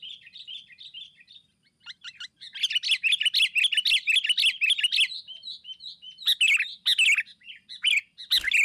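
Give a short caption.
Sooty-headed bulbul singing in full, fast voice.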